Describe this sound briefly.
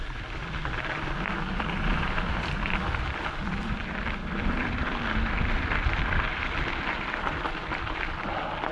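Bicycle on the move: steady crunching and crackling from the tyres with many small scattered clicks, over a low hum that slowly rises and falls.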